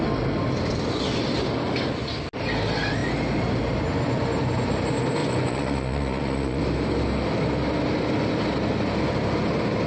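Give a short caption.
Khlong Saen Saep canal express boat's engine running loud and steady under way, with water rushing past the hull.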